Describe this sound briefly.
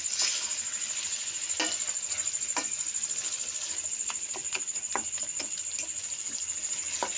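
A wooden spatula stirring and scraping spiced minced beef keema around a kadhai as it fries in oil, with a steady sizzle and irregular knocks and clicks of the spatula against the pan. This is the bhuna stage: frying the meat with its spices.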